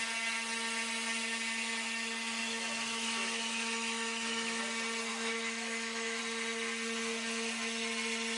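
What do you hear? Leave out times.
CNC router spindle running at high speed.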